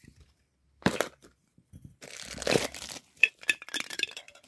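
A sharp click about a second in, then a plastic bag holding a Funko Soda figure crinkling and crackling as it is handled.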